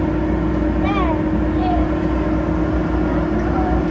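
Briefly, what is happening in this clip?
Steady drone of an air-jet exhibit's blower with a constant hum, blowing plastic balls up into the air.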